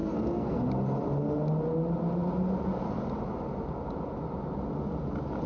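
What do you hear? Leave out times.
Car engine accelerating.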